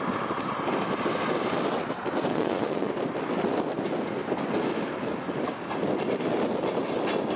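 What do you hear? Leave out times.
DR1A diesel multiple unit passing over a bridge: a steady running and rolling noise.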